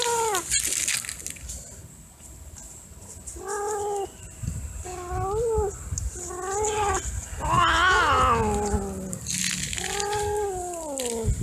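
Domestic cats yowling while mating: a series of about six drawn-out calls, each half a second to over a second long. The longest and loudest call comes past the middle and slides down in pitch.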